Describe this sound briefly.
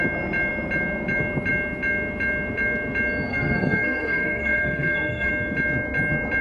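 Railroad grade-crossing bell ringing in a fast, even pulse over the low rumble of a freight train on the tracks.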